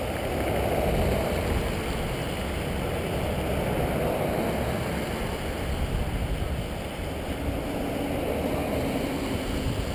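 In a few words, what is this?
vehicle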